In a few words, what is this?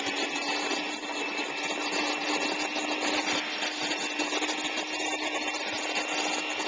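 hand mixer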